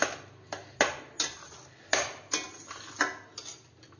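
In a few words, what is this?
spatula and pan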